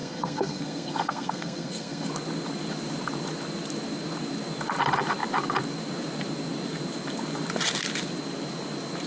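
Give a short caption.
Mourning doves pecking seed from a plastic dish close by: scattered sharp taps and crunches, some in quick clusters, over a steady low hum.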